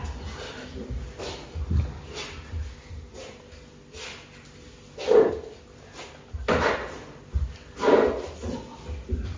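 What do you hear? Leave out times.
Footsteps and shuffling of people crouch-walking on a wooden floor.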